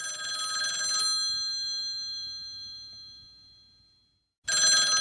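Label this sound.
telephone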